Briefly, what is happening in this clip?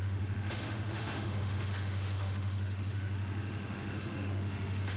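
Diesel freight locomotive horn.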